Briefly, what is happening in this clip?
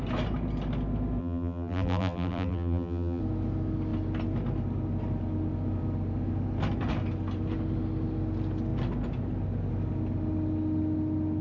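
Compact excavator's diesel engine running steadily under working load, its hydraulics shifting pitch slightly as the boom and bucket move.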